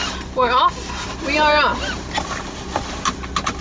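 A woman's voice making two short wordless sounds in the first two seconds, over a low steady hum, then a run of sharp clicks and taps near the end.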